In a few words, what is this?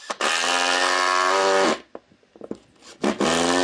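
impact driver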